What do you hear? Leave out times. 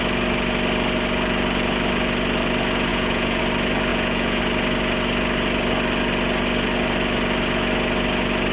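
Film projector running: a steady mechanical whir with a constant hum that does not change.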